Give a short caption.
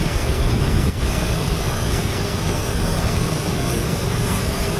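Steady running noise of a parked airliner on the airport apron: an even rushing sound with a constant hum tone running through it.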